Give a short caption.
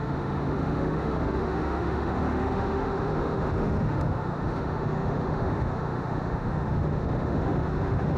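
A motorcycle engine running, with road and wind noise, while riding at low speed behind a pickup truck.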